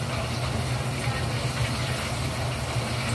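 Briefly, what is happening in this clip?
Kitchen range hood extractor fan running with a steady low hum and even air noise.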